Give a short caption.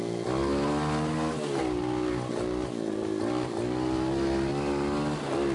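Off-road vehicle's engine under way, its pitch rising and falling again and again as the throttle is opened and eased off.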